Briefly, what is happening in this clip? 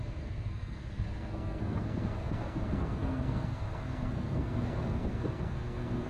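Motor cruiser under way, its Mercruiser stern-drive engine running steadily, with wind buffeting the microphone.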